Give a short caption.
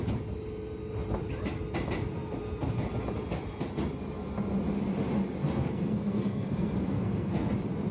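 Keio commuter train running on the Dobutsuen Line, heard from inside the carriage: a steady rumble of wheels on rail with a low hum and scattered clicks of the wheels passing over the track.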